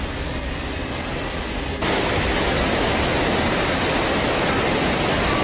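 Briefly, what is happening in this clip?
Rushing floodwater.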